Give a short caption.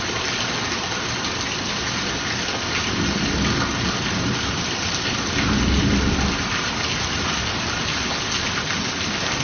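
Steady heavy rain falling on a lawn, an even hiss of drops.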